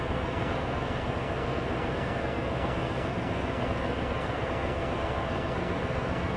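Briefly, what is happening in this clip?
Ship's engine-room machinery running with a loud, steady drone that carries a held hum.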